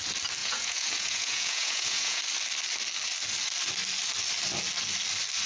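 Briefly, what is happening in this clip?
Sliced onion sizzling steadily in hot oil on a heated sizzler plate, with the occasional light scrape and knock of tongs turning it.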